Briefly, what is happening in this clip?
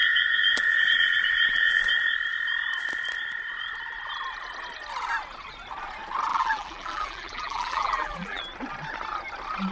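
A steady chorus of frogs trilling, several long overlapping trills at slightly different pitches.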